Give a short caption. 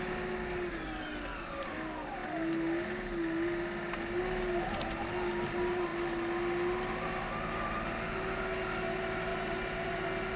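Komatsu WA40 mini wheel loader's diesel engine running steadily at working revs, heard from inside the cab.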